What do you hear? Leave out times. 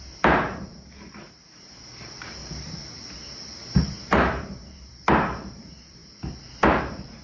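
Large kitchen knife chopping raw chicken on a wooden cutting board: about a dozen sharp chops in irregular bunches with short pauses between. A steady chorus of insects chirps behind them.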